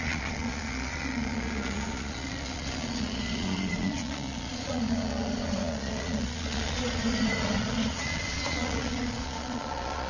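Diesel engine of a truck-mounted concrete pump running hard while pumping concrete, a steady drone whose pitch dips and rises in short swells about once a second.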